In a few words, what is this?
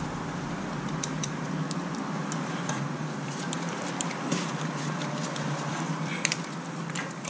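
hand tool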